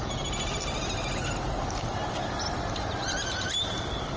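Distant animal calls, high and wavering, with a louder call a little over three seconds in, over a steady low rumble.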